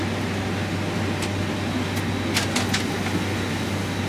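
Steady low hum and rush of an airliner cabin's air system in the galley, with a few light clicks and knocks of galley items being handled around the middle.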